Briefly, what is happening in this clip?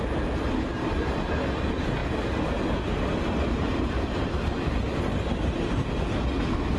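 Passenger cars of a long train rolling past at close range: a steady noise of steel wheels running on the rails.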